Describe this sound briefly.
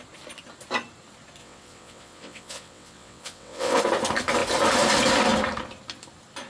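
Building work with stone and cement.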